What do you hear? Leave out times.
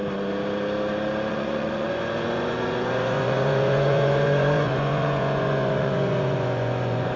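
Yamaha Tracer 900's inline-three engine through a Scorpion aftermarket exhaust, riding under load.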